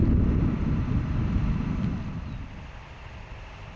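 Low rumble of road traffic going by, loud for the first two seconds and then fading away.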